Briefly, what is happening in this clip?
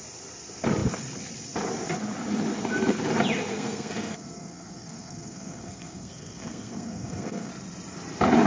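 Giant Reign 2 mountain bike ridden past on a dirt trail: several short bursts of tyre noise, crunching and skidding through loose dirt in the corners.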